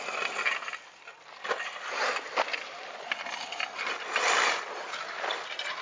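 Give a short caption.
HoBao Hyper 7 1/8-scale brushless electric buggy driving over a dirt BMX track. Its tyres make a rough hissing noise on loose grit.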